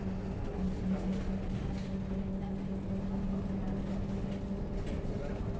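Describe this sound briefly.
Inside a single-deck bus while it drives: a steady low engine and drivetrain hum over a continuous rumble.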